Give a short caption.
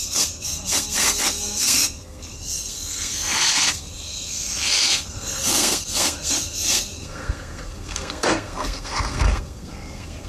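Compressed-air blow gun blowing into a greensand mould cavity in a series of short hissing bursts.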